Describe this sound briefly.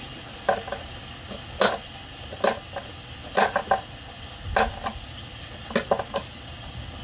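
Hand screwdriver slowly turning a small cam lock screw into a furniture panel.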